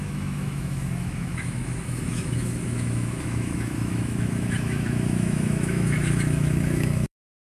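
A motor running steadily with a low hum, growing a little louder toward the end, with light clicks and clatter above it.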